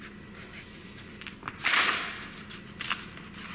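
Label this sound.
page turning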